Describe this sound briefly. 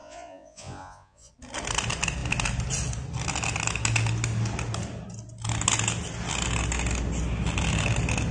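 Knife blade scraping along a slate pencil, shaving off its stained outer layer in quick repeated strokes.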